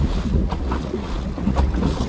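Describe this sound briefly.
Wind on the microphone and water lapping against the hull of a small boat on open water.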